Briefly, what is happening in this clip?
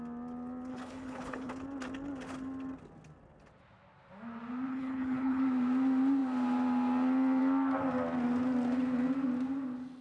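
Saab 96's 850cc three-cylinder two-stroke engine running hard at high, fairly steady revs.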